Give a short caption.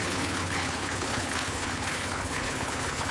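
1978 Harley-Davidson Sportster's Ironhead V-twin running at a steady, loud idle.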